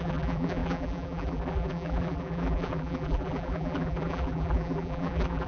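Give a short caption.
Moving express passenger train heard from aboard: a steady loud rumble of wheels on rails with scattered clicks, plus wind noise on the microphone.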